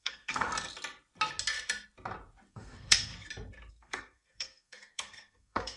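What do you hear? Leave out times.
Clicks, knocks and scraping of a screwdriver and fingers working in the plastic terminal box of an old bench grinder's motor to take out its capacitor.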